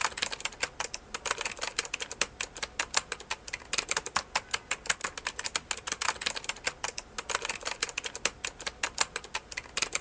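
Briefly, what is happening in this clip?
Fast, continuous typing on a computer keyboard.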